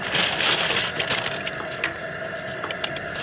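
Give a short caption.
Cooking at a two-burner camp stove.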